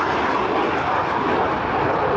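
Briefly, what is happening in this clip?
Blue Angels F/A-18 Super Hornet's two GE F414 jet engines roaring in flight.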